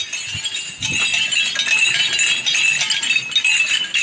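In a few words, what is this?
jingling metal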